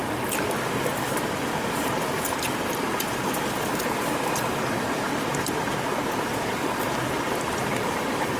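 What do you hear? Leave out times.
Shallow stream running over stones.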